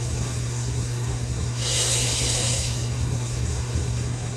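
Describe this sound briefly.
A woman exhaling hard through her mouth during Pilates leg circles.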